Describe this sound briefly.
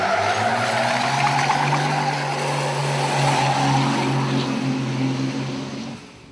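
Racing truck's diesel engine working hard while its tyres screech in a slide.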